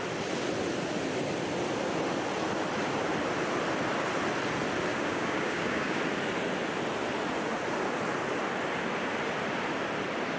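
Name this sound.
ocean waves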